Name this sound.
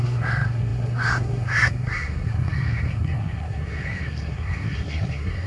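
crow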